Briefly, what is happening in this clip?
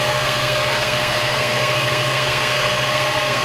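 Ender-3 3D printer printing on a Creality V1.1.5 silent mainboard: its cooling fans give a steady, very noisy whir with a low hum underneath, while the stepper motors stay nearly silent.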